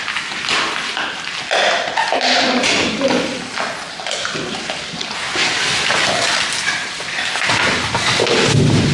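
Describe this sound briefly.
Voices talking, with frequent short knocks, thunks and light clinks of knives and utensils on a cutting board while wild boar meat is being cut up.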